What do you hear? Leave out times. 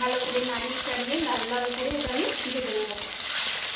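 Cubed potatoes frying in hot mustard oil in a metal wok (kadai): a loud, steady sizzle.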